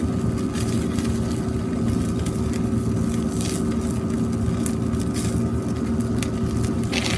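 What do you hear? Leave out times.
Meat sizzling on a wire grill over burning charcoal in a water-cooled shichirin, with irregular sharp crackles and pops as fat flares in the flames. A steady low hum runs underneath.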